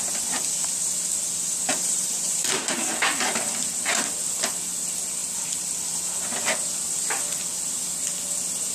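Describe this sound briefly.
Plastic wrestling action figures handled and slammed onto a toy wrestling ring: scattered light clicks and taps.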